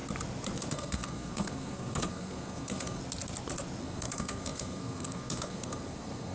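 Computer keyboard keys clicking in quick, irregular runs as a command is typed, stopping after a last keystroke about five and a half seconds in. Steady background noise runs underneath.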